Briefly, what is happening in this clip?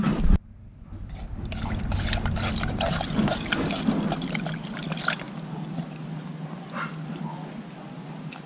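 Wooden chopsticks dipping into a clay pot of water and lifting grubs out.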